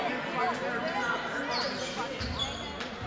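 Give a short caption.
A basketball being dribbled on a hardwood court.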